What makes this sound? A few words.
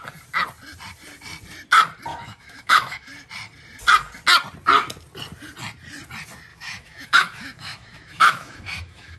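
dog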